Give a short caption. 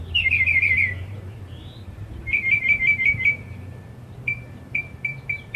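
Male mockingbird singing, which the owner takes for a lone male seeking a mate.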